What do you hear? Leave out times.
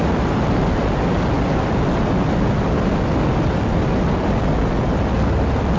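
Heavy rain falling in strong wind: a loud, steady, dense rush of noise with a deep low rumble.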